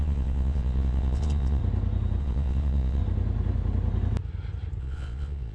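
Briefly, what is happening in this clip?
Polaris RZR side-by-side engine idling steadily, heard close from the driver's seat.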